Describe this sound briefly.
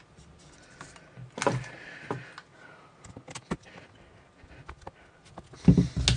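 Scattered clicks, taps and knocks of a hand tool and air-rifle parts being handled on a cardboard-covered bench.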